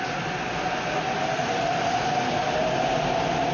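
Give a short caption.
Tokyo Metro 7000 series train departing an underground station. After a stretch of steady low rumble while it stands.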